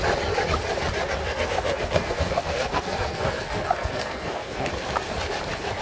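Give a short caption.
Wind buffeting the microphone over outdoor ambience, with scattered light clicks of paws and footsteps on paving from a large pack of St. Bernard dogs being walked.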